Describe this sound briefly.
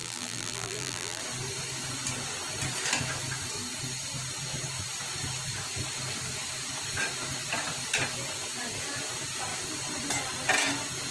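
Vegetables cooking with a steady hiss in a karai over a gas flame, with a spatula scraping and clinking against the pan in short bouts as the bhaji is stirred.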